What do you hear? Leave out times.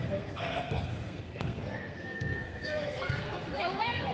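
A basketball being dribbled on a hardwood gym floor, repeated bounces through most of the stretch, with sneakers squeaking as players run and voices calling from the court and sidelines, all echoing in the gym.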